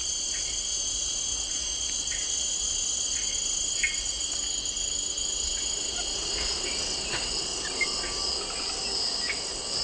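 Steady chorus of insects, several high-pitched tones sounding together without a break, with a few faint ticks.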